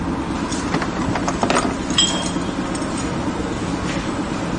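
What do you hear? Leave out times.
Toyota Etios diesel engine running steadily with a low rumble while the injector fuel-line fittings are worked on by hand.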